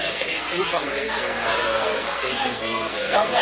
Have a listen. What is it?
Soundscapes > Indoors
people chatting in a bar in the us
accent, american, english, speak, talk, voice